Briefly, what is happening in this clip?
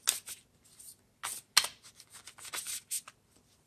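A deck of oracle cards being leafed through by hand: irregular clusters of soft card flicks and slides as cards are pushed past one another.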